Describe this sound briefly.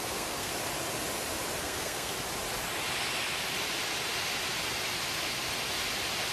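Floodwater torrent rushing steadily down a street, a loud continuous noise of churning water.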